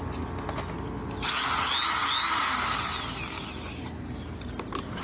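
Corded Makita-branded electric drill test-run on its first plug-in: the motor starts suddenly about a second in, whines up in pitch, then winds down over about two seconds.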